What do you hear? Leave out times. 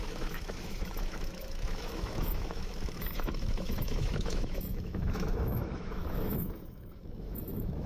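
Wind rushing over an action camera's microphone as a mountain bike rides fast down a dirt trail, with knocks and rattles from the bike over bumps all the way through.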